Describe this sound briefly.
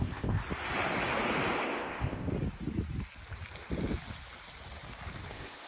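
Sea waves breaking and washing up a pebble beach.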